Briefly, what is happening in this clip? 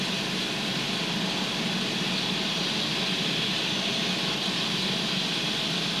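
Steady road and engine noise from inside a moving car, heard as the soundtrack of a videotape being played back.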